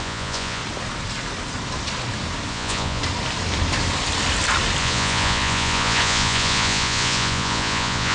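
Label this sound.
rain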